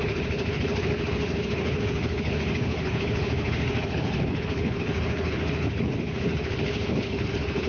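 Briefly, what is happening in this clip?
Engine of a motorised wooden river boat running steadily while under way: a constant drone with one unchanging hum.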